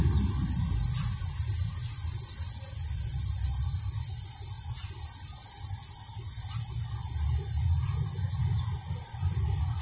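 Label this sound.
insects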